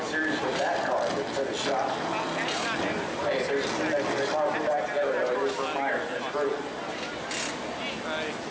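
Indistinct voices talking throughout, over a steady background noise.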